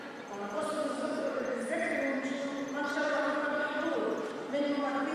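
A woman's voice speaking steadily into a microphone, amplified through the hall's public-address system.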